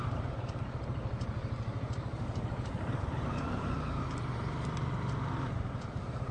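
Small motorcycle engine running while the bike is ridden slowly, with a steady rapid low pulsing. It eases off slightly about five and a half seconds in.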